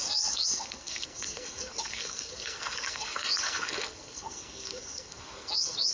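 A bird calling with short, sharp, rising notes: three in quick succession at the start, one about the middle and two near the end. A brief rustling scrape comes about three seconds in.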